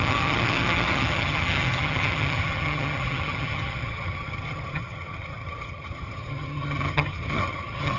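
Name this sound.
dirt bike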